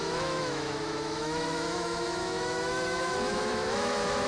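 Blackout Mini H quadcopter's Tiger 1806 2300KV brushless motors spinning Gemfan 5x3 propellers in flight: a buzzing whine made of several close tones. The pitch wavers, sags a little early on and rises about three and a half seconds in as the throttle changes.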